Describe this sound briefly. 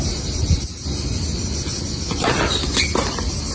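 Tennis serve: a few faint ball bounces.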